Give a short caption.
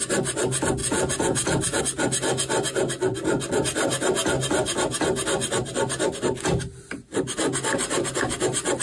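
Hand scraper cutting the toolpost seat on a Holbrook lathe's cast-iron topslide: three spells of quick, rhythmic scraping strokes with short pauses between them, a roughing pass to bring the surface within a thou.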